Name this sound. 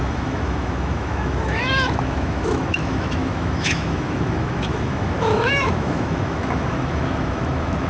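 cat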